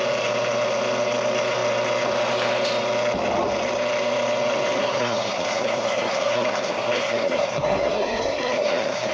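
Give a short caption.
Electric drain-cleaning machine (power snake) running steadily with a constant motor hum and a few brief knocks, its cable working through a kitchen drain stack clogged with grease.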